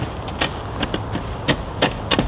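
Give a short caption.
A wooden tamping stick knocking as it packs damp clay down around the base of an upright timber post, about ten irregular knocks.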